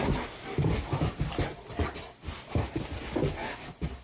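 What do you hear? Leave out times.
Young shepherd-type dogs panting and scuffling on carpet as they chase a laser pointer dot, in irregular bursts with short pauses.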